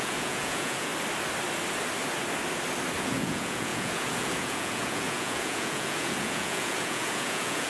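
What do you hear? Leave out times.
Torrential cloudburst rain pouring down in a steady, dense hiss.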